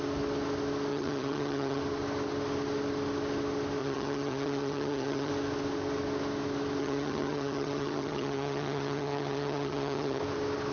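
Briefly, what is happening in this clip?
Room air cooler running: a steady rush of air from its fan with a constant motor hum.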